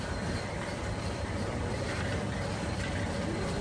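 Metal lathe running steadily with a clutch plate spinning in its chuck, while a gloved hand presses against the plate's rim to hand-finish it, throwing sparks.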